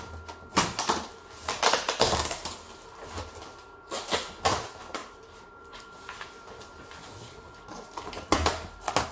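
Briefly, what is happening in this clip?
Scissors cutting through packing tape and cardboard on a plastic-wrapped shipping box, with the plastic wrap crinkling and the cardboard being handled: irregular clicks, snips and crackles.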